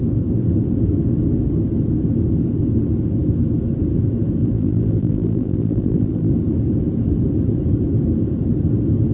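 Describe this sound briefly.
Steady, deep rumble inside the cabin of a Boeing 737-700 climbing after takeoff: its CFM56-7B engines at climb power and air rushing past the fuselage, heard from a window seat over the wing.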